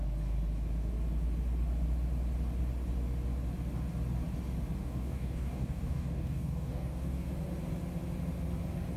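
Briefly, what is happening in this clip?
MAZ-105 city bus heard from inside the passenger cabin while under way: its diesel engine and drivetrain keep up a steady low rumble with a faint gliding whine.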